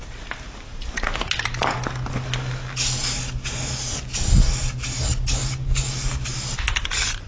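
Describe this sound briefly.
Aerosol spray paint can hissing as paint is sprayed onto a steel excavator ripper, in spurts broken by many brief pauses. Low rumbles and thumps come and go underneath.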